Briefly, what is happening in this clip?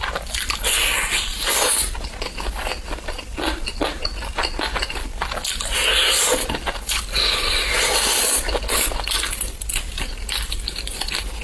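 Close-up biting and chewing of sauce-glazed fried meat skewers: wet mouth sounds and short clicks.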